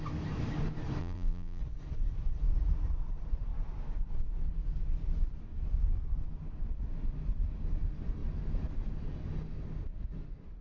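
Freight train passing, a loud steady low rumble with a faint hum of engine tones, which cuts off abruptly near the end.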